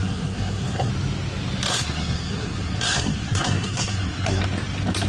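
Metal clicks and clinks of a hand tool with a hex bit tightening the bolt in the end of a motorcycle crash cage, a handful of separate clicks at irregular moments, over a steady low hum.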